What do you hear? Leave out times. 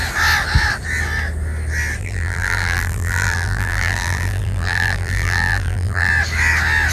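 Crows cawing over and over, several calls overlapping in dense clusters.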